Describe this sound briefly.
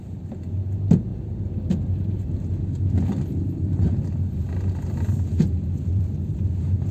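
Car interior noise while driving slowly: a steady low rumble of engine and tyres, with scattered sharp clicks and light rattles from the car's interior.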